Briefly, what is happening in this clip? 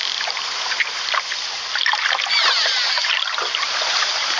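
Birds singing in quick, repeated chirps and trills over a steady rush of flowing water.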